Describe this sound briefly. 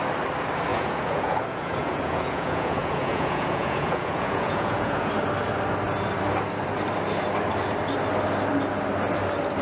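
A Hitachi long-reach demolition excavator working, with steady engine and hydraulic noise under the grinding and crunching of masonry and concrete being torn from a building.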